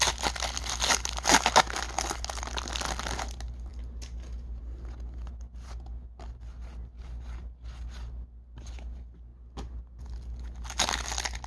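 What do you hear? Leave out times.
Foil baseball-card wrappers being torn open and crinkled in the hands, in two long stretches of crinkling, with quieter spells of scattered light clicks between them.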